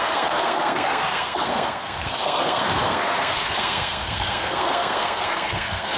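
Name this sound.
ocean waves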